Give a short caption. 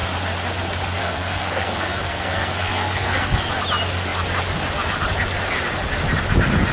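A large flock of free-range ducks quacking and chattering without a break as they feed in a flooded field, over a steady low hum.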